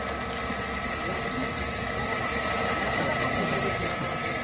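Small electric centrifugal water pump running steadily, pumping well water up to a filling pipe, with a constant whine over a low hum.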